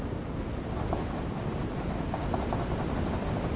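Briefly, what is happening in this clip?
Pencil scratching on drawing paper in runs of short, quick strokes as hair is hatched in, over a steady low room hiss.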